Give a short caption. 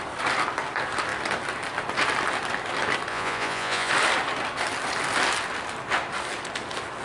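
Plastic mailer bags rustling and crinkling as clothing is handled and pulled out of them, with a few louder crackles.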